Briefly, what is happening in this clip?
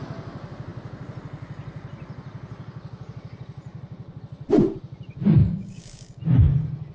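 An engine idling close by, a steady low throb with an even pulse.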